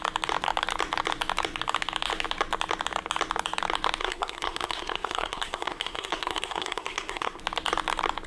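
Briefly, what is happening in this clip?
Continuous fast typing on a TX Keyboards HJ-75 custom mechanical keyboard with lubed Gateron Yellow linear switches, PBT keycaps and an acrylic sandwich-mount case.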